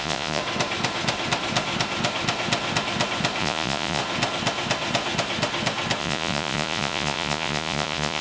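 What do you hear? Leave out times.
Dongfang TOPRA AD920 corrugated-board printing machine running at high speed.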